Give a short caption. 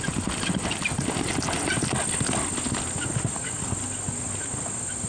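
Hoofbeats of a horse loping on soft arena dirt.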